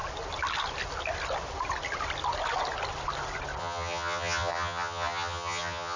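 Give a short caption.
Water lapping and trickling in many small, irregular splashes, a few of them louder, over a low steady rumble.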